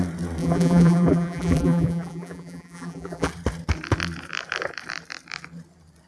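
Hornets buzzing close around a stiff plastic tarpaulin protective suit. The suit crinkles and rustles as the wearer moves, with a few sharp clicks about three and a half seconds in and then a stretch of crackly rustling.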